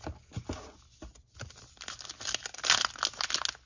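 A trading-card pack wrapper being torn open and crinkled by hand. There are a few light handling clicks at first, then steady crackling tearing from about halfway through.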